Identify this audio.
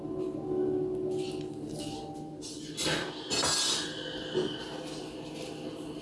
Sound effects > Other
TV sound coming from the living room and knife chopping sounds from the kitchen